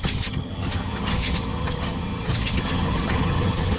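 C-frame U-joint press being tightened with a cheater bar against a heavily rusted U-joint bearing cap: a few sharp metal clicks and creaks over a steady low hum.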